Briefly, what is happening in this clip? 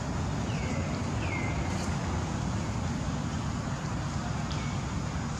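Steady low outdoor rumble, like wind or distant traffic, with a few short high calls that slide down in pitch.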